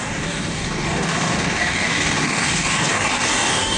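A motor vehicle engine running at idle amid steady traffic noise, getting a little louder past the middle.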